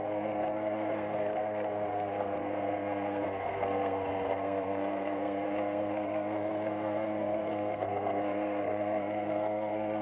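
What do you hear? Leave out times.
Small bicycle-mounted engine of a motorised bike running steadily under way, its pitch rising and dipping a little as the throttle and speed change. The engine has a fouled spark plug and is down on torque.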